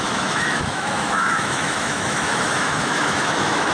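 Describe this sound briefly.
Steady rushing outdoor noise.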